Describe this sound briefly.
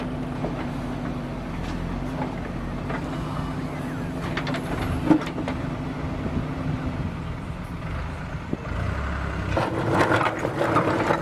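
JCB backhoe loader's diesel engine running steadily while its backhoe bucket works a pile of broken stone, with scattered knocks and clatters of rock.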